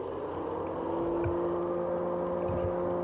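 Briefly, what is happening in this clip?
Vacuum cleaner running with a steady motor hum.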